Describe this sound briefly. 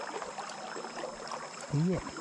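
Water splashing and dripping as a wet fishing net is hauled and handled.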